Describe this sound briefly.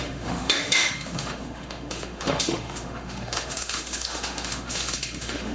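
Plastic bag of rice flour rustling and crinkling as it is handled and opened, with many scattered small clicks and light knocks.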